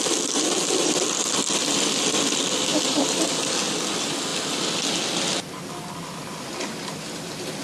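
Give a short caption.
An N scale model freight train rolling past, its small metal wheels giving a rattle of many fast clicks over the rail joints and turnouts, with a low hum underneath.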